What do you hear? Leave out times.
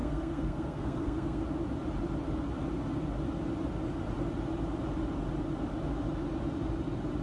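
Steady cabin noise of a Boeing 737-700 in descent, heard from a seat over the wing: engine and airflow noise with an even hum, holding one level throughout.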